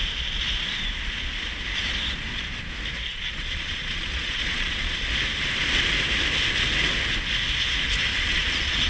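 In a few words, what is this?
snow sliding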